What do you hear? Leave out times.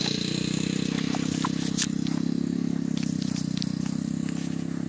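RC P-40 Warhawk model airplane's engine and propeller running steadily, fading as the plane moves away.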